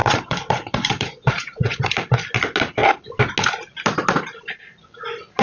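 Metal spoon scraping and tapping against a plastic bowl in quick repeated strokes, scooping out a thick batter. The strokes thin out about four seconds in, and one louder knock comes near the end.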